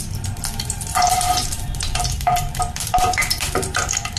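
A wooden spatula scraping and tapping around a hot non-stick kadhai as a spoonful of ghee melts and sizzles in it, with one sharp knock of the spatula against the pan a little after three seconds in.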